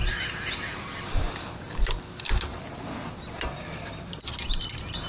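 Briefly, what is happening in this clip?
A few sharp clicks and dull knocks spread out.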